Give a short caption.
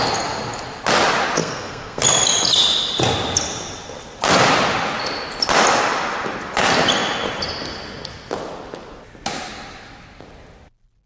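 Badminton rally.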